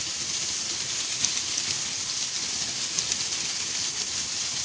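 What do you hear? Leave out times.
N scale model train rolling past on its track: a steady, rain-like rushing clatter of many small metal wheels on the rails.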